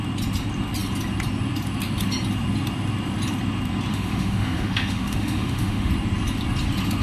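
Scattered small clicks and ticks from Alexandrine parakeets feeding and shifting on a wire cage floor, over a steady low background rumble. No calls.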